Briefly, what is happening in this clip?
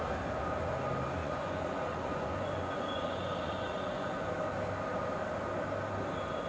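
JR Shikoku 2700 series diesel express train pulling away under power.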